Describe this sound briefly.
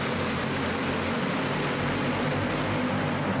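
A pack of racing kart engines running hard around an indoor oval, a dense buzzing drone in a large hall.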